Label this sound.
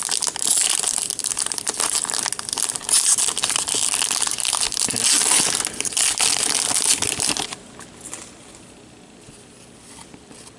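foil wrapper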